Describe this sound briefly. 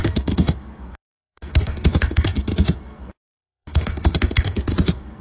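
Computer keyboard typing.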